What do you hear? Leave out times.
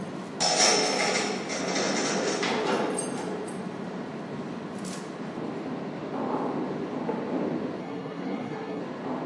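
Steady mechanical rumble of the hoist lifting the telescope mirror in its cell.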